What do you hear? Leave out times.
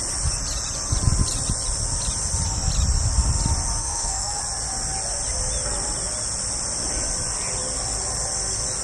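Steady high-pitched chirring of an insect chorus.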